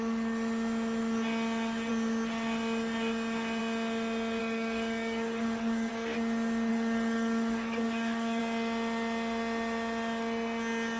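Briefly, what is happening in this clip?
Homemade CNC router's spindle running steadily as its engraving bit carves a block of candle wax: a steady motor hum with a fixed pitch and higher overtones, wavering slightly as the bit moves through the cut.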